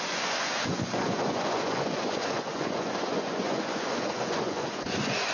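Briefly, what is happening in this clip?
Storm-force wind blowing over a lake, with storm waves breaking and crashing against the shore and wind buffeting the microphone. It is a loud, steady rush that shifts abruptly a few times.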